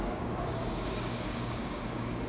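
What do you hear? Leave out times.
R46 subway train arriving at an underground platform. It runs in with a loud rumble of wheels on rail that gradually fades as it slows, over a steady low hum. A falling whine comes from the motors as it draws to a stop.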